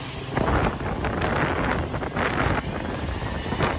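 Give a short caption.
Natural-gas Mack MRU garbage truck with a McNeilus rear-loader body on the move.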